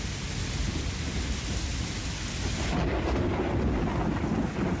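Steady rain hiss with thunder rumbling, the rumble swelling about three seconds in as the higher hiss thins out.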